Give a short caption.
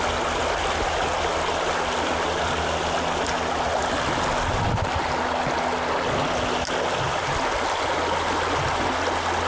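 Shallow river riffle running over rocks: a steady rush of flowing water.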